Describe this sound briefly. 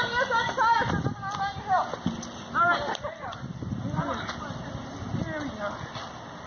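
Several people's voices talking and calling.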